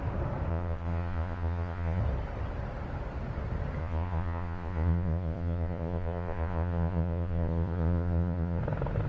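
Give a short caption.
Eurocopter AS 350 helicopter in flight, its rotor and turbine running steadily with a low, even beat.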